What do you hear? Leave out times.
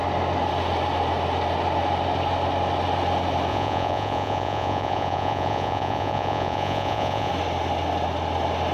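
Massey Ferguson tractor's diesel engine running steadily, driving a wheat thresher whose drum and fan keep up a constant hum.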